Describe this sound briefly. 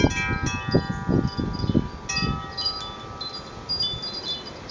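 A wind chime ringing.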